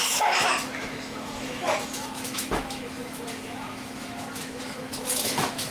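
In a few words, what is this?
laughter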